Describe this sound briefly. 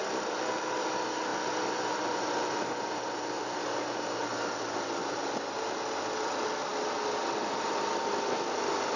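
Car driving along, heard from inside the cabin: steady road and tyre noise with the engine's hum, its pitch drifting slowly up and down as the speed changes.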